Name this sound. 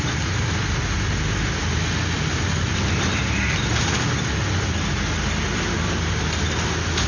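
bus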